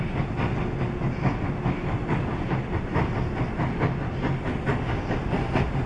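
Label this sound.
steam locomotive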